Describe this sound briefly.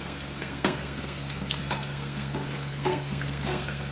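Batter-coated pav slices deep-frying in hot oil in a kadhai.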